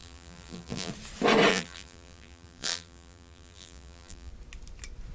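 Gloved hands handling a smartphone in a DJI OM 5 magnetic phone clamp as it is brought to the gimbal: a brief rubbing scrape, then one sharp click, then faint handling noise.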